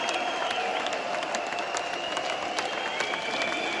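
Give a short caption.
A large concert crowd applauding and cheering, with dense clapping and long held shouts from the audience.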